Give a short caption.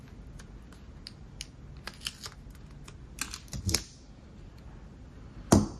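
Light, scattered clicks and taps of a plastic nail stamper being handled against a metal stamping plate.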